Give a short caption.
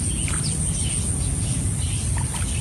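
Outdoor ambience.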